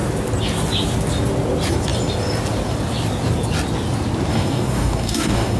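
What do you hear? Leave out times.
Labrador retriever puppies playing on a hard floor: small high squeaks and chirps with scattered clicks and knocks.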